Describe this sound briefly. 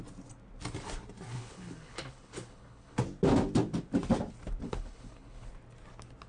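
Sealed cardboard shipping case being opened by hand: packing tape tearing and cardboard flaps rustling, with scattered knocks and scrapes as the boxes inside are handled.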